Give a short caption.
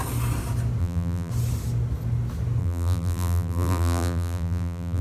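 Pencil scratching along a 2x4 as lines are traced against a wooden leg template, in short irregular strokes that come and go. A steady low hum runs underneath.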